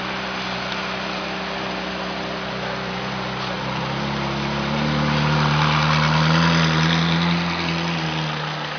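Ferrari 458 Italia's V8 idling in slow traffic, then moving off at low revs. Its engine note rises a little and grows louder as the car passes close by, then fades as it pulls away.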